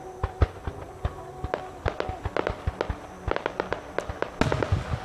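Aerial firework shells bursting in a rapid, irregular string of sharp bangs and pops. The loudest bang comes about three-quarters of the way through, and the bangs thin out near the end.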